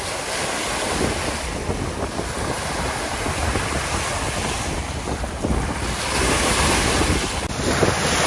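Wind buffeting the microphone with a steady rushing noise behind it, growing louder in the last few seconds.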